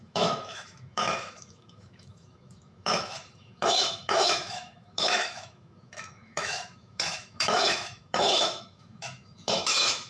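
A metal spoon scraping sautéed onion and tomato out of a steel kadai into a steel mixer-grinder jar: a dozen or so separate short scrapes of metal on metal.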